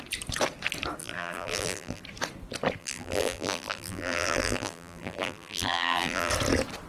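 Close-miked eating of mala tang: sipping hot broth from a spoon and chewing noodles, with many small wet mouth clicks and smacks, and a couple of longer airy sips.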